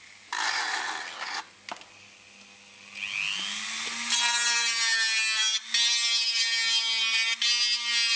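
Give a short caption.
Handheld rotary tool with a small cutting bit grinding a V-groove into polyethylene plastic.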